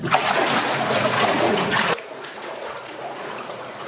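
Water splashing as a person wades through the spring water in a narrow rock-cut tunnel. The splashing cuts off sharply about two seconds in, leaving a quieter steady rush of water.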